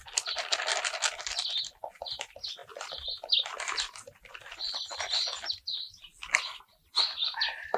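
Gritty bonsai potting medium pouring from a plastic bag into a tin pot, the bag crinkling as it is shaken, with a dense crackle of granules, briefly stopping about six and a half seconds in. Birds chirp at the same time.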